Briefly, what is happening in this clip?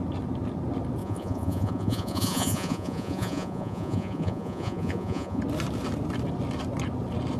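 Close-up chewing of a crunchy churro: small crackling crunches throughout.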